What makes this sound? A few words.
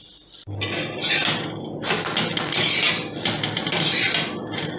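spatula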